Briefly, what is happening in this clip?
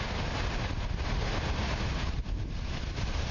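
Heavy storm surf crashing and foaming over a rocky shore in surges of hissing spray, with strong wind buffeting the microphone.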